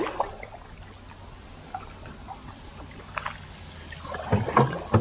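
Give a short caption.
Canoe paddling: the paddle dipping and pulling through calm water.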